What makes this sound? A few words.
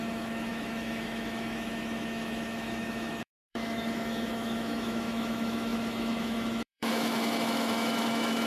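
machine hum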